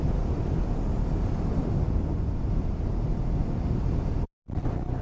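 Wind rushing over the microphone together with the Triumph Scrambler 400X's single-cylinder engine running at highway speed. The sound cuts out for a moment about three-quarters of the way through, and a faint steady hum is there after it.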